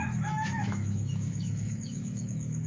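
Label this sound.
rooster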